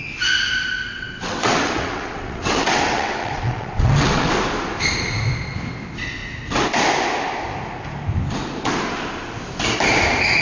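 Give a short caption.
Squash rally.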